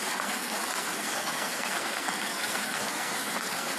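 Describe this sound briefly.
Small fountain jets in a courtyard pond, giving a steady splashing hiss of falling water.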